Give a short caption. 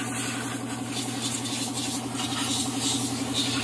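An engine idling steadily: an even low hum with a fast pulsing beat, under a constant hiss.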